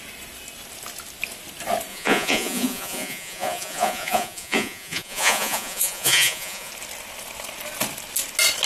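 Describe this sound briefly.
Wooden spatula stirring thick gravy in a metal non-stick kadai, with irregular knocks and clatters against the pan and quiet stretches between.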